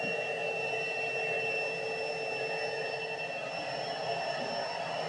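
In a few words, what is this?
vacuum cleaner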